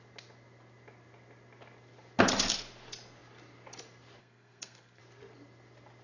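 Paintbrushes clattering as a hand sorts through a bundle of them: a loud rattle of clicks about two and a half seconds in, then a few lighter single clicks.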